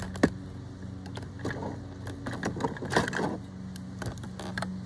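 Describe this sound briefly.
Clicks and rattles from a First Gear toy front-load garbage truck as its lift arms and front bin are worked by hand.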